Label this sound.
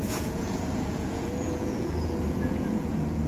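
truck engine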